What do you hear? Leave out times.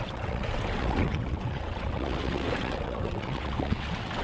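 Steady wind buffeting the microphone over the wash of open-ocean waves against a small boat's hull.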